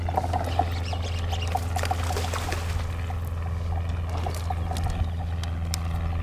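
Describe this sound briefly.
A steady low motor hum under the kayak.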